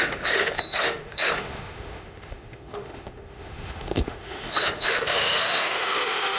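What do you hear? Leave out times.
Cordless drill boring into a metal roll-cage tube.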